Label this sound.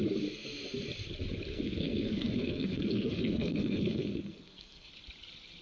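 scuba bubbles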